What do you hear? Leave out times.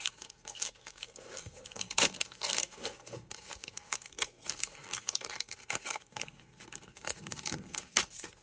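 Foil wrapper of a Donruss football card pack being torn open and crinkled by hand.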